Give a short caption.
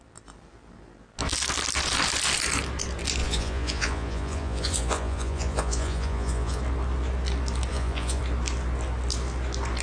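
Plastic piping bag crinkling and rustling as it is squeezed, with soft crackles and squishes of sakura mont blanc cream being piped out, over a faint low hum.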